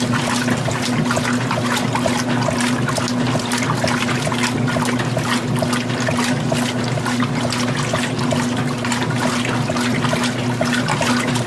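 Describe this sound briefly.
Magic Chef 20-pound top-load washer agitating a load in its rinse cycle: water sloshing and churning around the agitator over a steady motor hum.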